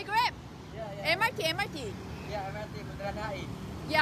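Short bits of talk over the steady noise of street traffic, with motor scooters running close by.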